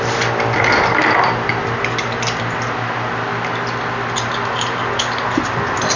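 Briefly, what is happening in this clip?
Small metal suppressor parts clinking against each other as hands fish them out of a plastic bowl of rinse water.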